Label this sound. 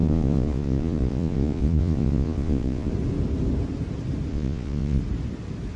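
thunder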